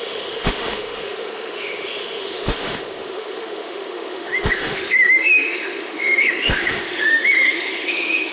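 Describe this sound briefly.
Small birds chirping over a steady hum.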